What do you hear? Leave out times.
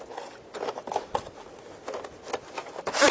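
A VHS cassette and its cardboard sleeve being handled: scattered light clicks and papery rustles.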